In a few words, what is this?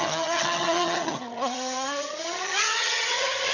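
race car engine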